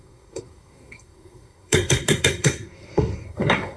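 Metal spoon clinking against a glass measuring cup: a quick run of about six sharp clinks about two seconds in, then a couple of softer knocks.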